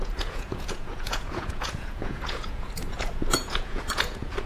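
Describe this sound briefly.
Close-up eating sounds: chewing mouthfuls of crepe pizza, with many short clicks and scrapes of a fork and knife on the plate.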